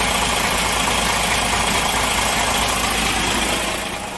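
Diesel engine of a DAF XG 480 truck, a PACCAR MX-13 inline six, idling steadily with a low hum, heard close to the chassis; it gets somewhat quieter about three and a half seconds in.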